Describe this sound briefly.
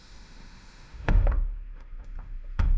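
A door being shut: a series of knocks and clunks.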